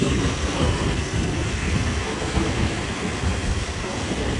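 Steady hiss of heavy rain and running water, with a low, gusty rumble of wind buffeting the microphone.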